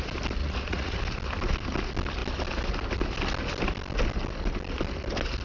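Mountain bike riding over thick dry leaf litter: a dense crackle of leaves under the tyres mixed with the bike's rattle, and wind buffeting the microphone.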